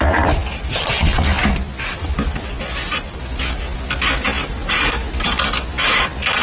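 Paper rustling and crinkling as a printed sheet is picked up and handled. Then small metal scissors cut into it in short, irregular snips, with thin textured paper crackling against it.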